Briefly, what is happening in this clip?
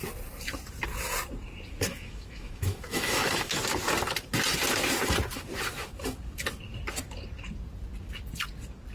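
A person chewing and eating food close to the microphone.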